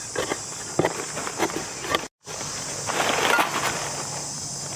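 Steady high chirring of insects, with scattered crackling rustles on the forest floor in the first half. The sound drops out for a moment about two and a half seconds in, followed by a short rustling scrape.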